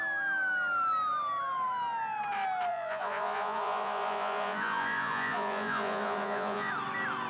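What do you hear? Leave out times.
Several fire truck sirens sounding at once as the apparatus drive past: slow rising and falling wails overlapping with faster, rapidly cycling yelps.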